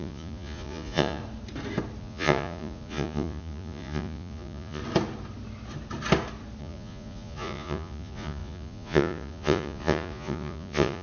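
LED circuit boards being slotted one after another into a 3D-printed plastic board holder: irregular sharp clicks and taps of board edges against plastic and the wooden bench, over a steady low hum.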